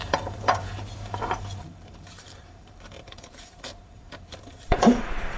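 Light scrapes and clicks of a gloved hand spinning a new oil filter onto the filter mount under a pickup, then a pause. About four and a half seconds in, a sudden sharp knock followed by a noisy hiss lasting about a second and a half.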